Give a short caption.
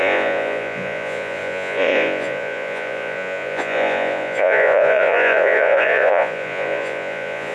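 Radio-chatter effect from a Lionel model locomotive's onboard sound system.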